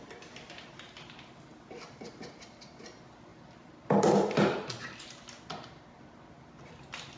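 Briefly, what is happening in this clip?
Egg-beater hand drill boring a hole through a pine stretcher.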